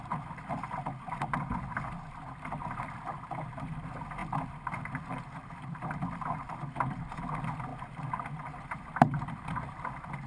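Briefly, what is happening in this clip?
Paddle strokes splashing and water rushing along the hull of a six-person outrigger canoe under way, heard from on board, with a couple of sharp knocks.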